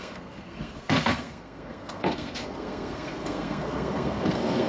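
A hollow plastic waste water tank knocks twice against a workbench as it is turned over, the first knock the louder. Then comes a longer scraping, rubbing sound of the plastic tank being handled.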